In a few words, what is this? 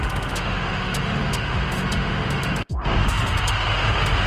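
engine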